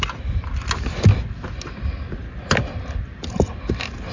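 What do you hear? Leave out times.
Light clicks, taps and rattles of small parts and hand tools being handled during work on car dash panels and wiring.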